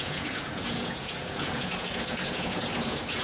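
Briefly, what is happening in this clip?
Tap water running into a stainless steel sink and splashing over hands being washed.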